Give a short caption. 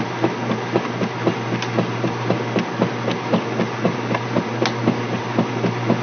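KitchenAid direct-drive top-load washing machine agitating a load in water.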